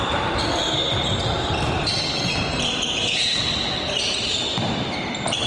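Basketball game on a wooden gym floor: sneakers squeaking in short high-pitched chirps, a ball bouncing, and voices around the hall.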